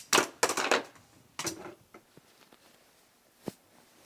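Rustling of long hair and a satin robe as hands sweep and pull sections of hair apart: a few loud brushing sweeps in the first two seconds, then a single sharp click near the end.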